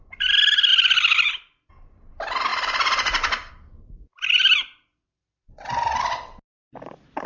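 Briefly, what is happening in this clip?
A hedgehog sniffing and snuffling.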